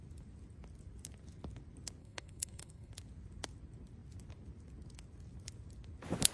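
Campfire of dry sticks and branches burning, the wood crackling with irregular sharp pops and snaps over a low steady rumble. A louder, noisier sound starts near the end.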